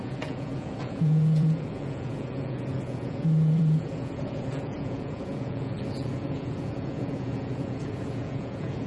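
Hot water pouring steadily from a convenience-store hot water dispenser into an instant ramen cup. Twice in the first half, about two seconds apart, a short low buzz of about half a second sounds louder than the pour.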